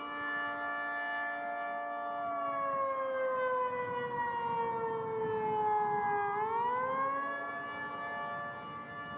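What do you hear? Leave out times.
Outdoor warning siren wailing.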